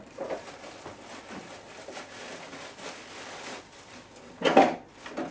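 Rummaging through packaging inside a cardboard box: steady rustling, a knock at the start and a louder clatter about four and a half seconds in as a juicer part is lifted out.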